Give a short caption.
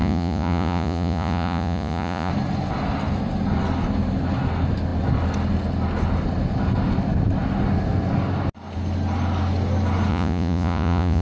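Liebherr L556 XPower wheel loader's diesel engine running as the machine drives, its revs rising and falling in the first part.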